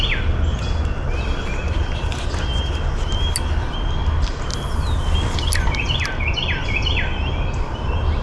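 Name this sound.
bird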